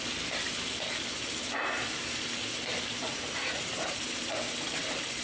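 A spoon stirring pasta in creamy broth in a steaming pot on the stove, with short scrapes and knocks against the pot about once a second, the loudest about one and a half seconds in, over a steady hiss of the hot pots.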